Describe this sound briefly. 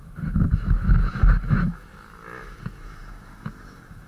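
Motocross bike running, heard through an on-board camera, with wind buffeting the microphone.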